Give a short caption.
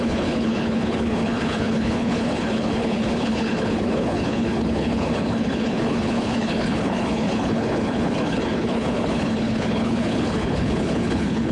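CSX freight train of covered hopper cars rolling past close by: a steady, loud rolling noise of steel wheels on the rails, with a steady low hum under it.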